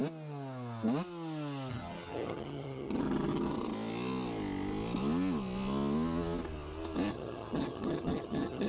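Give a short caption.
2003 Yamaha YZ125's single-cylinder two-stroke engine revving under riding, its pitch climbing and dropping again and again as the throttle is opened and shut through the gears.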